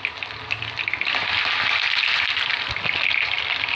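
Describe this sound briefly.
Pork-and-beef meatballs sizzling and crackling in hot oil in a non-stick frying pan.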